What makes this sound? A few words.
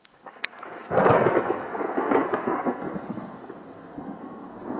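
rain and thunder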